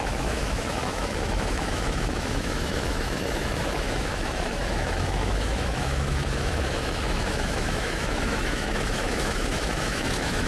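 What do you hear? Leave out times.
Heavy rain falling on an umbrella over the steady noise of city street traffic on wet pavement.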